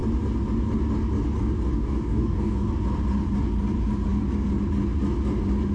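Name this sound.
race car engine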